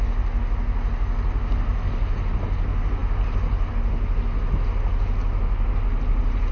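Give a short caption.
Wind buffeting the microphone in a steady low rumble, over the steady drone of a large container ship passing close by and water washing against the concrete breakwater blocks.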